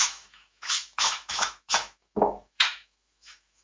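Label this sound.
pencil on paper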